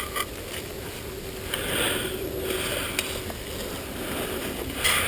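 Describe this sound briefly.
A person's breathing close to the microphone.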